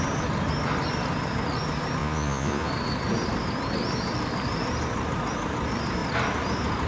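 Steady low rumble of city traffic, with many short high chirps repeating above it.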